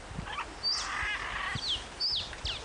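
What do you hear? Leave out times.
Red-capped cardinal singing.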